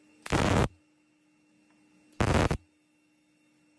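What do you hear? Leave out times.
MIG welder stitch-welding thin rusted sheet metal on a wheel arch.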